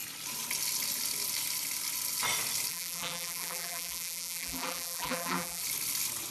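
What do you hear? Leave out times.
Kitchen faucet running steadily into the sink while dishes are scrubbed and rinsed under the stream, with a few short clinks and knocks of dishware.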